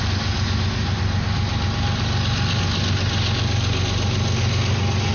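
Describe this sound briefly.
Coal train cars rolling past with steady wheel-on-rail noise over a low diesel hum.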